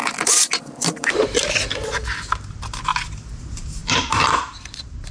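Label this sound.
cordless drill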